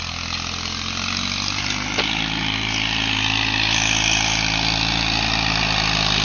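Sonalika DI 35 tractor's diesel engine running steadily under load, pulling a fully opened 14-disc harrow in second gear of the high range. It grows gradually louder as the tractor comes closer.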